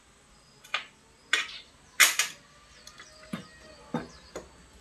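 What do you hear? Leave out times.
Irregular sharp clicks and knocks from soldering-gun work on a circuit board.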